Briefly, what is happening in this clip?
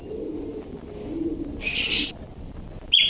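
Horsfield's babbler (pelanduk semak) calling.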